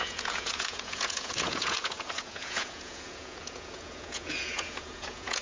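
Brown paper evidence bag crinkling and crackling in quick irregular bursts as a slide sandal is pushed into it, with a lull in the middle.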